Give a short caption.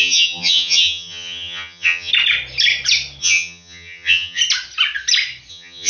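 Caged kecial kombo (cucak kombo) singing in full voice: long, fast runs of high chirping notes, phrase after phrase, broken by short pauses.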